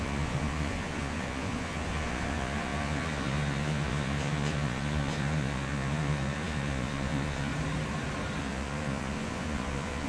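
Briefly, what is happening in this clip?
Class 465/1 Networker electric train heard from inside the passenger saloon. The traction motors whine in several tones that fall slowly in pitch as the train slows from about 64 to 40 mph, over steady wheel-and-rail rumble.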